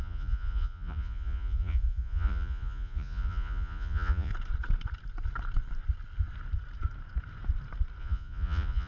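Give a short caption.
Downhill mountain bike riding a loose gravel trail: wind buffeting the helmet camera's microphone over the continuous crunch of tyres on gravel, with frequent sharp knocks and rattles from the bike over stones.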